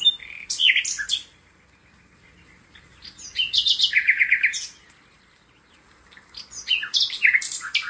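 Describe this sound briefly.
A songbird singing.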